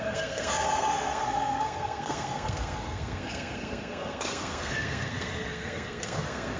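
Badminton rackets striking a shuttlecock during a doubles rally, sharp hits every second or two, echoing in a large indoor hall.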